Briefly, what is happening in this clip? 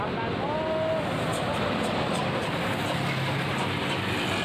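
Road traffic on a highway: the steady hum and tyre noise of passing vehicles.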